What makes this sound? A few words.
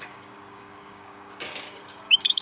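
goldfinch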